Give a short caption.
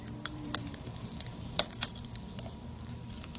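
Plastic enclosure of a Toshiba external hard drive being pried open with a flat pry tool.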